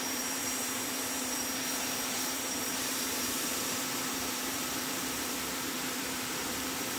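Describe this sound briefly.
Greenworks 1700-PSI electric pressure washer running, its motor and pump giving a steady hum under the hiss of the water jet striking concrete.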